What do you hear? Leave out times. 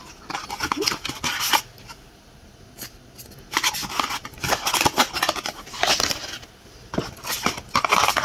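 Small cardboard blind boxes and their packaging being handled and torn open by hand: scraping, rubbing and tearing of card in irregular bursts, with sharp clicks and short quiet gaps between.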